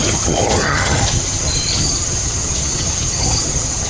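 Two big dogs romping together in grass: a brief growl or huff and a few heavy thuds of paws about a second in. A steady high insect drone with short chirps runs under it.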